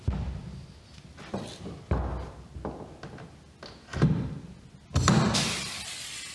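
Pneumatic pop-rivet gun setting blind rivets into a fiberglass composite hovercraft sidewall panel: a string of irregular clunks and clicks, with the heaviest clunks and a longer hiss of air about halfway through.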